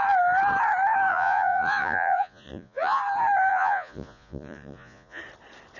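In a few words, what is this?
dogs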